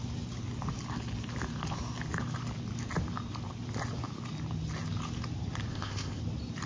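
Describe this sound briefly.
Boston terrier chewing a dried, fur-on lamb ear: irregular crunching and gnawing clicks as it works the hard chew with its back teeth.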